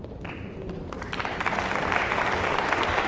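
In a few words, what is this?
applause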